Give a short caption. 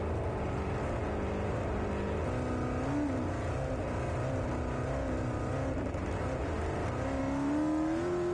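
Pro 42 flat-bottom race boat engine running flat out at a steady high pitch, with wind and water rushing.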